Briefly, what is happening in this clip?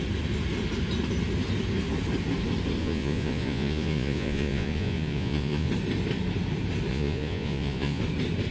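Freight cars of a CSX manifest train, open and covered hoppers, rolling past: a steady rumble of steel wheels on the rails.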